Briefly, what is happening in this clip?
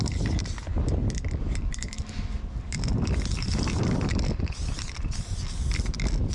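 Aerosol spray-paint can hissing on and off in bursts, over a steady low rumble from wind and handling on the body-worn microphone, with scattered clicks and crunches of movement in snow.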